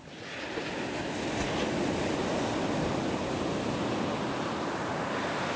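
Surf on a sandy beach: a wave breaking and rushing up the shore. The noise swells about half a second in, holds loud, then eases off near the end.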